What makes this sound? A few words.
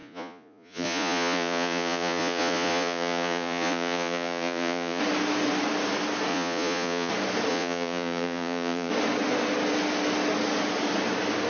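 vacuum cleaner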